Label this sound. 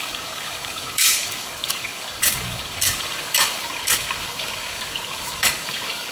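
knocking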